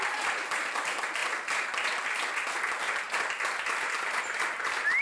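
Audience clapping steadily and densely for the dancers. About five seconds in, one high voice calls out, rising in pitch and holding.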